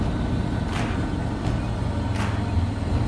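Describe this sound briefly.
New Holland 8770A tractor engine running steadily under load as it pulls a row-crop planter across tilled ground.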